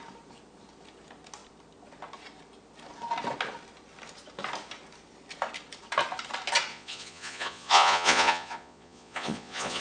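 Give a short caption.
Hard plastic housing parts and wiring of a Saeco Talea Ring Plus espresso machine being handled and pulled apart.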